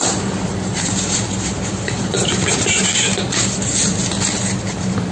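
Trading cards being handled and flipped through: faint rustling and light clicks of card stock, with a sharper tap just after the start.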